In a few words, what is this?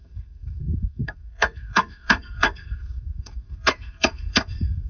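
hammering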